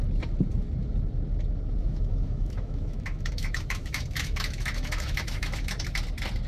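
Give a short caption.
Loud, steady low rumble in the cabin of an Airbus A330 on the ground, typical of the landing roll.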